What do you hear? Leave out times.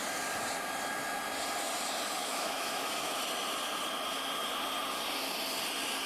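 Hot-air plastic welding gun running steadily, a rushing blow with a steady whine over it, as it heat-welds the plastic gutter liner's stop end into the crease.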